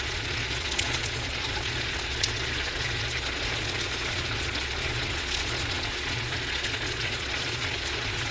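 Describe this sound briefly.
Shrimp frying in a pan of olive oil and Italian dressing: a steady sizzle with an occasional small pop.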